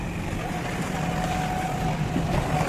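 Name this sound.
backhoe loader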